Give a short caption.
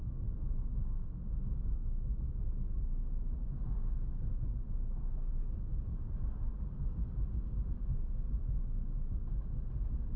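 A small sports car's engine and exhaust running steadily while driving, over a deep rumble of tyres and road.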